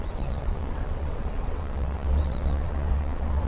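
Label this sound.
ambience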